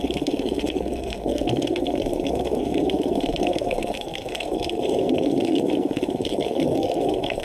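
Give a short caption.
Underwater ambience heard through a GoPro's waterproof housing: a steady, muffled churning of water movement with a fine crackle of ticks throughout.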